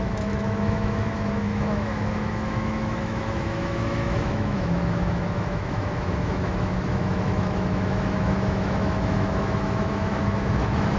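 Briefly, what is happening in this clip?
In-cabin sound of a Mk1 Mazda MX-5 race car's four-cylinder engine running hard under racing load.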